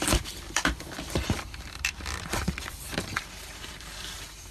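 A doll being freed from its cardboard and plastic packaging: a few sharp snaps and clicks in the first second and a half, then lighter crinkling and rustling that dies away.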